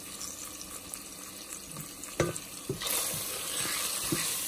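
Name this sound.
frying pan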